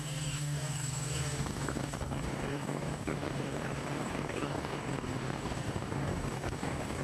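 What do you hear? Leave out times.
Quadcopter's electric motors and propellers droning steadily, heard through its onboard camera, with a high constant whine above the hum.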